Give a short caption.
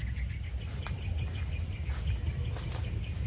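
Insects chirping in a fast pulsing trill over a steady low rumble.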